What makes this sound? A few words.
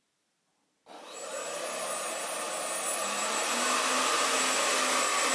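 ducted fan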